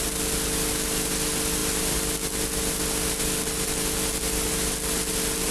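Steady hiss with a faint steady hum underneath, unchanging throughout: background noise of an old video recording, with no other sound.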